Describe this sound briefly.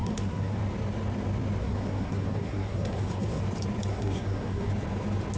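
Steady low hum with scattered faint clicks and scratches of hand-handling a speaker's lithium battery pack while uncovering its BMS protection board.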